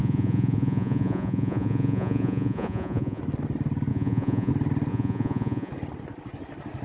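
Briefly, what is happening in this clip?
Royal Enfield Classic 350's single-cylinder engine running loud through an aftermarket Indori silencer while the bike is ridden, a steady pulsing exhaust beat under throttle.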